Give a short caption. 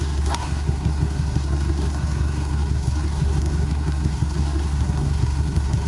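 Small flatbed lorry's engine idling steadily in a low drone, with a few sharp knocks as oil palm fruit bunches are thrown into its bed.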